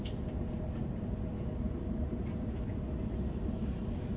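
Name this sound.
train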